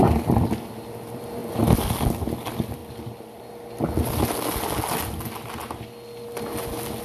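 Bissell Power Force Helix upright vacuum cleaner running as its nozzle is worked into a pile of bottle caps, balloons, sequins, confetti and small plastic bits. The debris crunches and rattles over a steady motor hum, in three surges with quieter stretches between.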